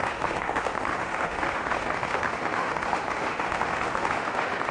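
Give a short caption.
Audience applauding.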